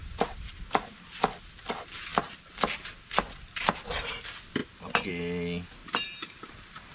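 Kitchen knife chopping vegetables on a cutting board, sharp even strokes about two a second. A brief voice-like sound cuts in about four and a half seconds in.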